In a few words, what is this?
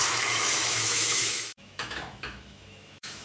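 water tap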